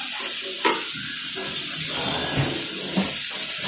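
Chopped vegetables sizzling with a steady hiss in a non-stick kadhai over a gas flame, while a wooden spatula stirs them and knocks lightly against the pan a few times, with a sharper knock at the very end.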